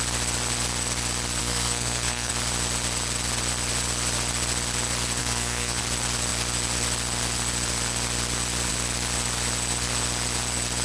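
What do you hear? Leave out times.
Steady electrical hum and hiss with a faint high-pitched whine: noise from a faulty sound recording.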